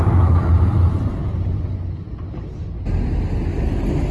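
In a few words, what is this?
street noise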